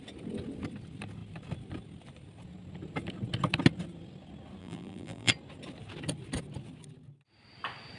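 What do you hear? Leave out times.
Homemade automatic saw-sharpening machine at work.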